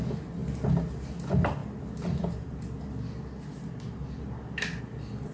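Hands turning a washing machine's drive pulley to seat a new rubber belt: a few short knocks and clicks, the loudest about one and a half seconds in, over a steady low hum.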